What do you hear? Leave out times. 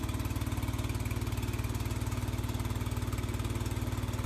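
Old Cub Cadet garden tractor engine running steadily just after a cold start, having sat unused for about a month.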